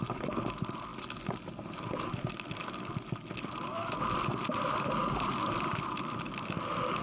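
Skis rushing through deep powder snow on a fast descent, with wind noise on the camera microphone and scattered sharp clicks and knocks; the rushing swells about four seconds in.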